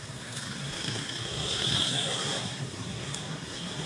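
Steady background traffic noise with a low engine hum. A brief high-pitched tone sounds about two seconds in.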